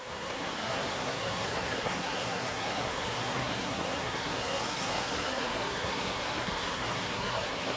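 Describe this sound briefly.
Water of a rocky mountain brook rushing steadily over cascades and small waterfalls.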